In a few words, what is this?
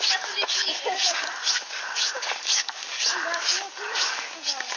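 children's voices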